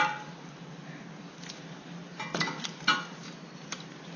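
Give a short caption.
A few light metal clinks as the brake caliper piston compressor tool is handled and taken off the caliper.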